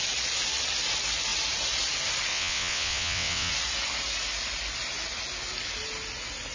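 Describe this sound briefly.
Chicken pieces frying in a pan of hot oil.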